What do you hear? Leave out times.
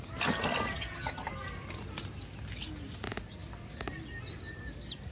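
A steady high-pitched buzz over outdoor ambience, with a few bird chirps and scattered soft rustles and snaps of leafy greens being stripped and handled.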